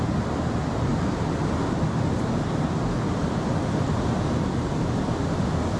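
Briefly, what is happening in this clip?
Steady rushing of river water, an even noise with no breaks.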